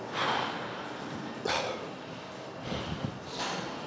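Three forceful, breathy exhalations from a man straining through heavy barbell rows.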